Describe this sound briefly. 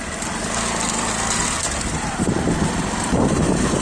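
Bajaj CT 110X single-cylinder motorcycle engine running on the ride.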